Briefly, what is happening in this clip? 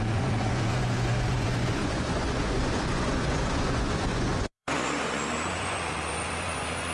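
A Cummins 12-valve diesel pickup running at road speed, heard from inside the cab as a steady engine drone over road and wind noise.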